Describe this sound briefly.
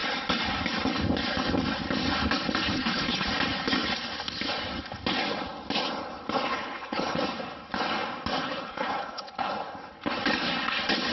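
Scattered gunshots.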